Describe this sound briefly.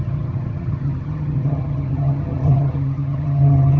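2023 Toyota GR86's 2.4-litre flat-four engine heard from inside the cabin while driving in traffic.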